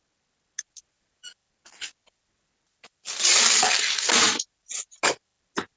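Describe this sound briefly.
Handling noise of paper being shifted on a desk: short scrapes and rustles.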